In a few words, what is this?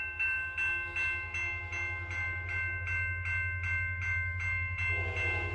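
railroad crossing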